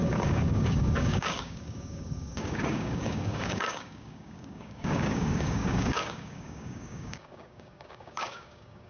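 Softball bat hitting softballs in batting practice: a series of sharp, ringing cracks of bat on ball, the cleanest and loudest about eight seconds in. Between hits there are stretches of low rushing noise that start and stop abruptly.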